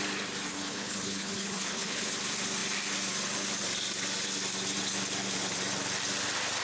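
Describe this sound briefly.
Gas walk-behind push mower running and cutting grass, with a steady engine note.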